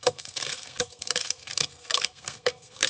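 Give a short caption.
Blocks of white gym chalk being snapped and crushed by hand.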